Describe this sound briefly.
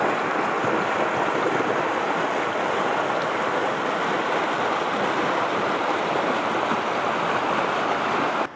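The Bode, a mountain river, rushing over boulders as a steady white-water roar.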